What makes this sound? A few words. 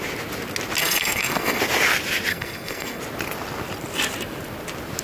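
aluminium foil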